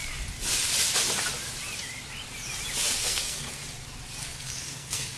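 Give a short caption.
Small birds chirping repeatedly over a steady forest background, with bursts of rustling and scraping as a long vine is dragged and pulled through leaf litter and undergrowth.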